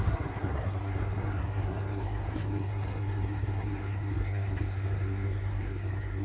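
A steady low mechanical hum over a faint, even background noise, with no changes or distinct events.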